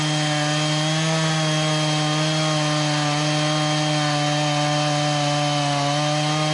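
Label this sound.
chainsaw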